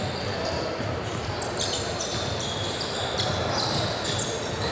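Basketball game on a gym floor: the ball bouncing as it is dribbled, with many short high-pitched squeaks over a steady bed of court noise.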